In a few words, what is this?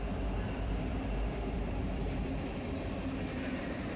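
freight train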